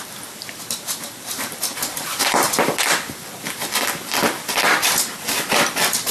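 Chihuahua humping a pillow in its fabric dog bed: quick, uneven rustling and scuffing strokes of cloth. The strokes grow louder and come thicker from about two and a half seconds in.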